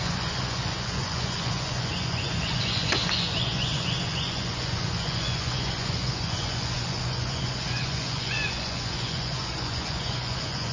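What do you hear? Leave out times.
Outdoor ambience: a steady low rumble.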